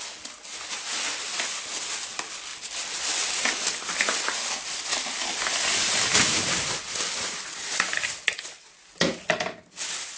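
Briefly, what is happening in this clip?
Thin plastic bag crinkling and rustling while whole button mushrooms (champignons) are tipped from a plastic bowl into it and tumble in, with short knocks among the rustle.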